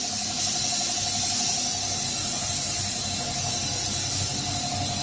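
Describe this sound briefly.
PE pipe extrusion line running: the motors and pumps give a steady hum with a constant high tone and a hiss that swells at times.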